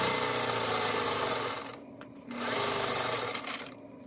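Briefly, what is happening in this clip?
Singer Featherweight sewing machine stitching a seam in three runs.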